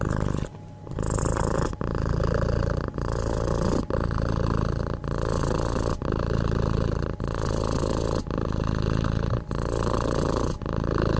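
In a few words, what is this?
cat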